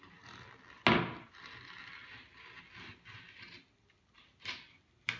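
Utility blade cutting the excess griptape along the edge of a skateboard deck, a scratchy rasping for a few seconds. A sharp knock of wood on wood about half a second in, the loudest sound, and a few light clicks near the end.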